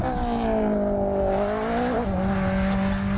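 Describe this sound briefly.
Rally car engines revving hard and changing gear, the pitch climbing and dropping again and again as the cars pass.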